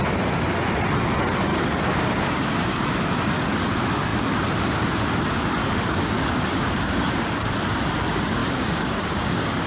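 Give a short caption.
A creek swollen by a minor flood rushing through its channel.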